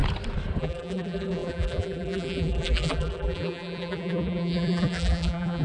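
Steady low hum of a bass boat's electric trolling motor, with wind buffeting the microphone. A few sharp clicks about two and a half seconds in.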